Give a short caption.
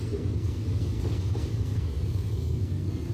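Freight train of tank wagons rolling past: a steady rumble of wheels on rail, with rattles and sharp clanks from the wagons.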